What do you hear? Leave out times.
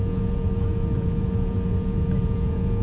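Steady cabin noise of an Embraer 195 jet airliner moving slowly on the ground: a low rumble with a constant hum tone from its CF34 turbofan engines. A few faint clicks can be heard.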